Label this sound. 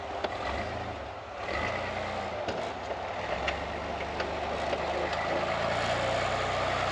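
buggy engine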